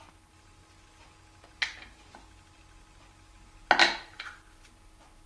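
Handling noises of close-up hand work with a glue tube, thread and a small ball: faint light ticks throughout, a sharp click a little over one and a half seconds in, and a louder brief noisy rustle about four seconds in, followed by a smaller one.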